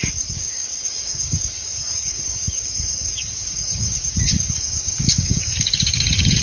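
Steady high chirring of insects, with low thuds and rumble on the microphone that grow stronger in the second half, and a brief fast-pulsed buzz near the end.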